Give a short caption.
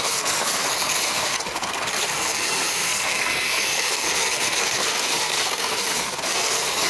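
Electric motors and gearboxes of two toy RC cars, a rock crawler and a double-sided stunt car, running hard in a steady buzz as they pull against each other on a tow rope.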